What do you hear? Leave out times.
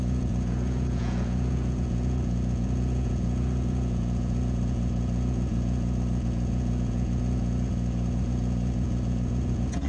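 Single-seater race car's engine idling steadily.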